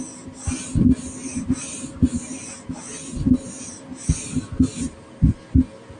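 A cotton swab rubbed against a microphone grille close up: short scratchy strokes, about two a second, that stop near the end, with dull low thumps of the mic being bumped in between.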